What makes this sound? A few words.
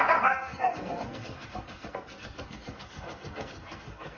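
dog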